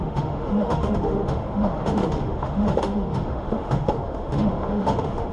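Automated sorting machine and its roller conveyor running: a steady low mechanical pulse about twice a second under a stream of irregular sharp clicks and clatter.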